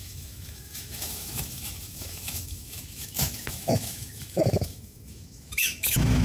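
Monkeys giving a few short calls over faint rustling in dry leaves, the loudest about four and a half seconds in. Near the end a louder steady noise with a low hum starts abruptly.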